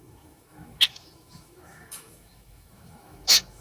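A pause in speech with low room noise, broken by one sharp click about a second in and a short hiss near the end.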